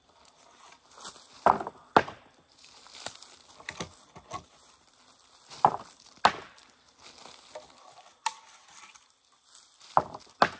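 Sharp knocks in three pairs, the two knocks of each pair about half a second apart: one pair about two seconds in, one near the middle, one near the end. A lighter knock falls between the last two pairs, and faint scraping and rustling run in between; no chainsaw is running.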